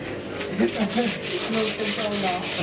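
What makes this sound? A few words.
rubbing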